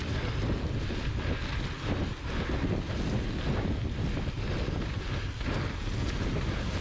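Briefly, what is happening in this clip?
Wind rushing over a GoPro's microphone while a hardtail mountain bike's tyres roll fast along a dirt singletrack, with frequent clicks and rattles from the bike over bumps.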